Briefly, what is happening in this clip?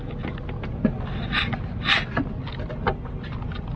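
Handling noise as wires are worked through a rubber firewall grommet: rustling and a few short scrapes with small clicks.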